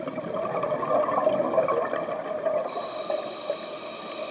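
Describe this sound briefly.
Scuba diver's breathing through a regulator, heard underwater.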